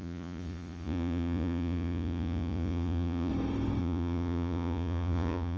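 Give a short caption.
ATV (quad bike) engine running at a steady engine speed, heard from on board the machine. Its low hum rises and falls slightly in pitch.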